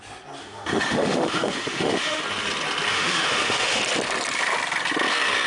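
Single-cylinder two-stroke engine of a Honda CR125R motocross bike revving hard while it is ridden through dirt-track turns, starting suddenly about half a second in and rising and falling in pitch as the throttle is worked.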